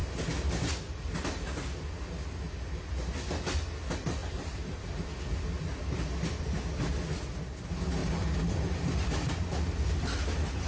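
A train rolling along track: a steady low rumble with irregular knocks and clanks of wheels and cars, growing louder about two-thirds of the way through.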